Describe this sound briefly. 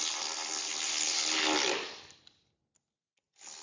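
Cordless socket driver running bolts in.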